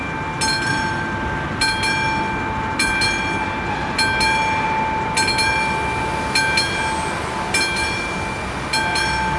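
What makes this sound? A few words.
crossing bell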